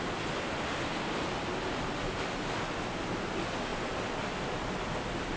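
Waterfall, its falling water rushing steadily without change.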